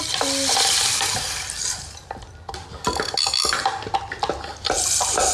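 Water being stirred and sloshed, with many scattered clicks and taps. A couple of short pitched notes sound in the first second.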